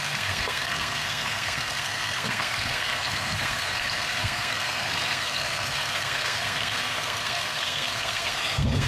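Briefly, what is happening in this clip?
Sausage and freshly added, drained dandelion greens frying in olive oil in a frying pan: a steady sizzle.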